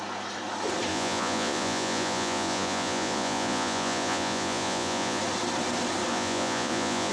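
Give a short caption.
LG Direct Drive front-loading washing machine during its first interim spin. A steady low hum.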